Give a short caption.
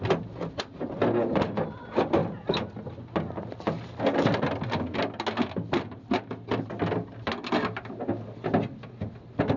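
Irregular rustling, knocking and clattering of gear being handled and moved.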